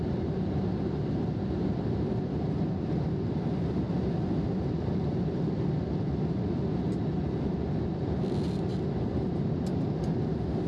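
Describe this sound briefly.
Steady cabin noise of an airliner in flight: a constant low rush of engines and airflow heard from inside the passenger cabin.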